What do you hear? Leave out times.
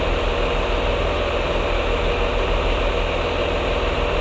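Diesel train engine idling steadily, a loud, even low rumble with a hum over it.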